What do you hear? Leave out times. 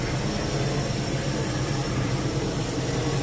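Turbine helicopters running, engine and rotor steady with a low hum.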